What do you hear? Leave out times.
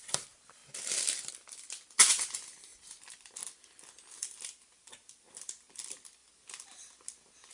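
A crinkly fabric play mat rustling and crinkling under a baby's hands in irregular bursts.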